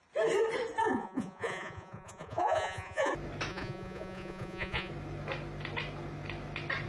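A person laughing in several bursts for about three seconds. After that comes a steady low hum with a few faint clicks.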